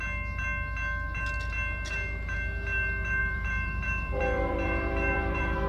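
Level-crossing warning bells ringing in a rapid, regular ding about three times a second as the boom gates lower, over a steady low rumble. About four seconds in, an approaching train's horn joins with a steady multi-note chord.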